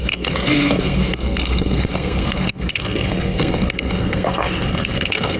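Skis scraping and sliding over packed snow as a skier shuffles along pushing with poles, with frequent sharp clicks and knocks of poles and gear against the body-worn camera.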